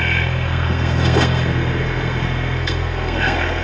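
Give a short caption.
Diesel tractor engine idling steadily under a few sharp metallic clicks and clanks.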